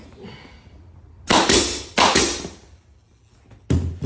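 Pneumatic upholstery staple gun firing four times in two quick pairs, about one and a half seconds in. Each shot is sharp, with a short fading tail, as it drives staples through the cover into the seat's plastic base.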